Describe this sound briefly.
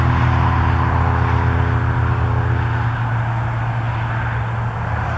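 Road traffic noise.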